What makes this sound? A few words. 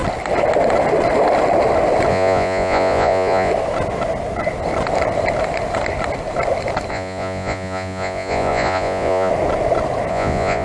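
water lapping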